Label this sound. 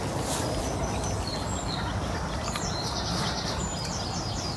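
bird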